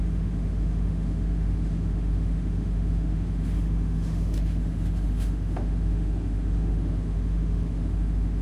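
Boat's engine running with a steady low drone.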